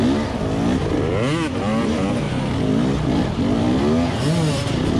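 Several dirt bike engines close together, revving up and down in short throttle bursts as they work over rocks, their notes overlapping.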